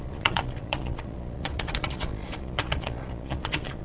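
Typing on a computer keyboard: a fairly faint run of irregular key clicks, several a second.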